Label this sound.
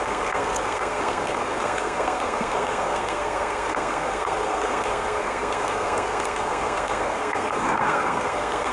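computer mouse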